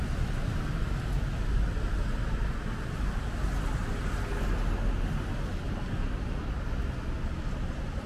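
Steady urban road-traffic noise, with wind rumbling unevenly on the microphone.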